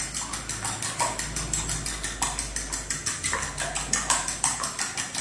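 Fork beating eggs in a small bowl: a quick, even rhythm of about seven or eight light clicks a second as the fork strikes the bowl.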